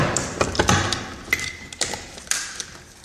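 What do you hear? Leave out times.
Hands handling an ARRI 416 16mm film camera magazine: an irregular run of clicks, knocks and taps as its latches and lid are worked, with a few longer handling noises.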